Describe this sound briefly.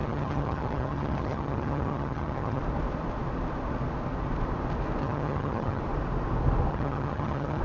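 Steady engine and road noise of a 1994 Fiat Elba driving at town speed, heard from inside the cabin.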